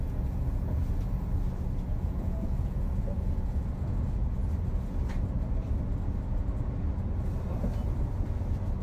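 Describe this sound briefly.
Running noise inside a JR 381 series limited express electric train car: a steady low rumble of wheels on rail, with a few faint clicks.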